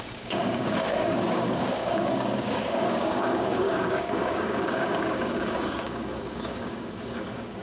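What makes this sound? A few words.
skateboard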